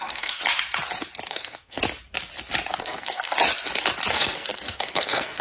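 Foil wrapper of a Pokémon TCG booster pack being torn open across the top and crinkled as it is pulled apart: quick, irregular crinkling and tearing, with a short pause just before two seconds in.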